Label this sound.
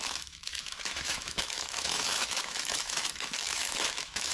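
packaging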